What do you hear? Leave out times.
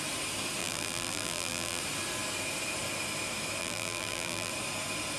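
A powered-up CNC vertical machining centre, a 1997 Bridgeport VMC 1000/22, running with a steady whir and several thin, high whining tones.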